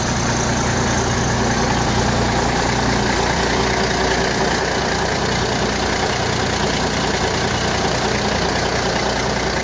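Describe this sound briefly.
Drill rig carrier truck's Cummins 350 Small Cam diesel idling steadily.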